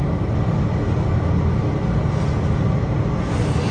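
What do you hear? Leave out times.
Steady low background hum of room tone, unchanging and without any distinct sounds.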